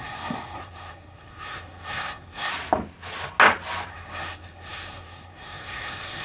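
Hands sliding over and pressing down a large sheet of heavy 140 lb watercolour paper to crease a fold, the paper rustling and swishing in short strokes. About three and a half seconds in there is one sharp click.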